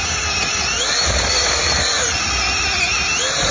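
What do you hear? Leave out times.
Makita cordless earth auger boring into soil: two short bursts of the motor, a pause.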